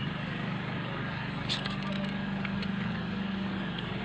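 Steady low background hum, with a low steady tone joining about halfway through, and a single brief click near the middle.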